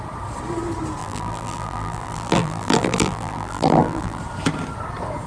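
Plastic pom-pom maker and yarn being handled on a tabletop: a few sharp clicks and knocks, the loudest about three and a half seconds in, over a faint steady hum.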